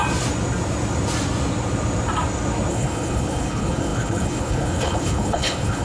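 Steady rushing noise of a commercial kitchen's gas burner and ventilation while the wok heats. Light clinks of dishes and utensils cut through it: two close together right at the start, one about two seconds in, and one near the end.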